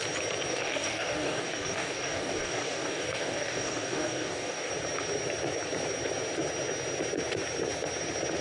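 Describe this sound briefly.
Scuffling with scattered knocks and wordless human voices.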